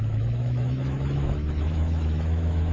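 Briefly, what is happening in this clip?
Side-by-side off-road vehicle's engine running steadily under way, with road and wind noise.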